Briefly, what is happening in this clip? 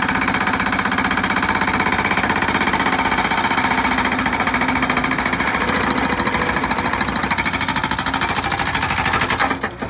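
Hydraulic breaker on a compact track loader hammering concrete foundation slab with rapid, steady blows.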